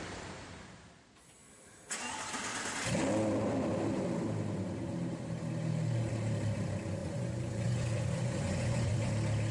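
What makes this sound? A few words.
car engine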